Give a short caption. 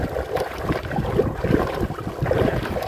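Choppy sea water slapping and splashing against the side of a small wooden outrigger boat, with wind buffeting the microphone in uneven gusts.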